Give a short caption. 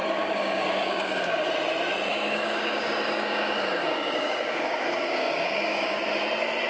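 Scale RC wheel loader running with a steady electric motor and gear whine. Its pitch sags and comes back up several times as the drive or hydraulics take load.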